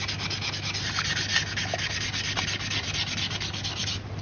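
Hand sanding of the Mr. Surfacer-primed seam on a plastic model aircraft fuselage: soft, quick back-and-forth rubbing strokes that stop near the end. This is the seam being smoothed so that no trace of it shows before the top coats.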